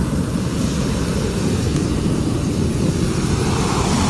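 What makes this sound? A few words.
rocket engine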